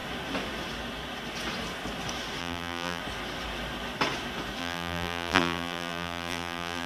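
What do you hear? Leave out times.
Martial-arts sparring: about six sharp slaps and thuds from kicks, strikes and footwork.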